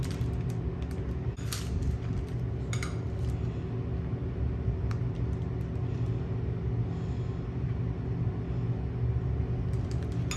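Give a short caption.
Metal spoon clinking and scraping against a ceramic bowl while scooping melted chocolate: a few scattered light clinks.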